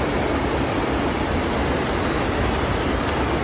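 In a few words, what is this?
noise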